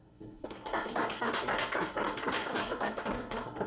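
A small group applauding, many hands clapping at once. It starts about half a second in and dies down near the end.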